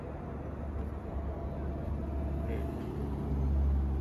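Steady low background rumble with a faint steady hum above it.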